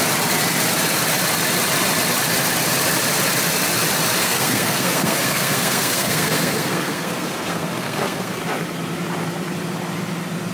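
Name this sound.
car engine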